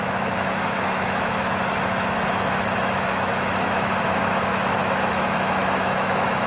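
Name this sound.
tractor engine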